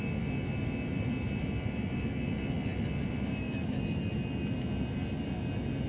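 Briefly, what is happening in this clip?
Jet airliner cabin noise during the climb just after take-off: a steady rushing drone of the engines and airflow, heard from inside the cabin by the wing.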